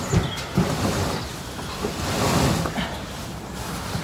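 A straw bale being shifted by hand: two dull thuds near the start, then rustling straw about two and a half seconds in.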